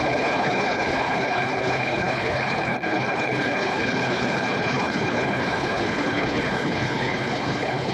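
Delhi Metro train pulling into an underground station and slowing, its rumble steady and loud, with several whining tones that fall gradually in pitch as it slows.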